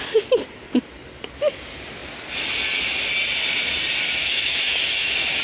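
A dog gives four short yips, about a second and a half in all, then a steady hiss starts about two and a half seconds in and holds.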